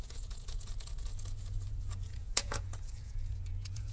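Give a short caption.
Laptop parts being handled and fitted back together: scattered sharp clicks and taps of plastic and metal.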